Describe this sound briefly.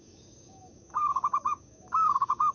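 Zebra dove (perkutut) cooing.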